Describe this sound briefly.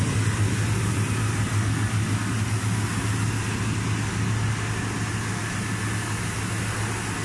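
Rice mill machine running steadily under load: a loud, constant low motor hum with a steady hiss of rice grain passing through and pouring from the outlet.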